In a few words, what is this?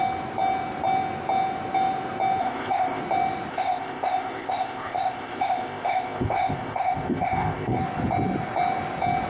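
crossing bell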